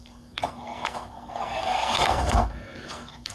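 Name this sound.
RC car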